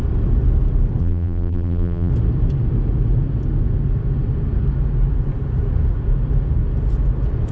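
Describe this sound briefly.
Steady low rumble of a car's engine and tyres on the road, heard from inside the cabin while driving at a steady speed.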